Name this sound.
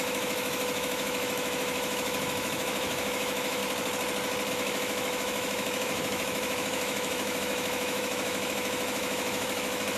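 boat engine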